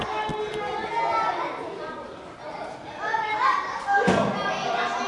Soundscapes > Indoors
5- Vozerio crianças brincando na escola - Kids playing on school (brazilian portuguese)
Áudio gravado no Colégio Objetivo de Botafogo, na cidade do Rio de Janeiro (Rua Álvaro Ramos, n° 441) no dia 6 de outubro de 2022. Gravação originalmente feita para o documentário "Amaro: O Colégio da Memória", sobre o vizinho Colégio Santo Amaro, que fechou durante a pandemia. Crianças brincando e conversando, relativamente perto do microfone. Vozes de adultos (inspetores) aparecem ocasionalmente e há uma faxineira varrendo o chão. No final, falo que foi gravado no lugar onde as crianças estavam lanchando. Foi utilizado o gravador Zoom H1N. // Audio recorded at the Objetivo School in the Botafogo neighborhood, in Rio de Janeiro, on the october 6th, 2022. Recording originally made for the brazilian documentary feature film "Amaro: The School in Our Memory", which tells the story of the Santo Amaro School, also located in Botafogo, but closed during the pandemic. Children playing and talking, relatively close to the microphone.